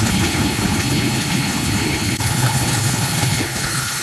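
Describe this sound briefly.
Power drill running a 3/8-inch bit up through the bottom panel of a wall cabinet, drilling the microwave hood's mounting-bolt holes.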